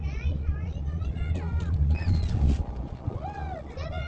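Children's high-pitched voices calling and squealing in a playground, in short rising and falling cries. A steady low rumble runs underneath, and there is a brief loud low bump a little past halfway.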